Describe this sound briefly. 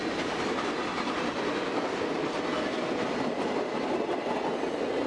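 Passenger cars of a passenger train rolling past at speed close by: a steady, loud rush and clatter of steel wheels on the rails.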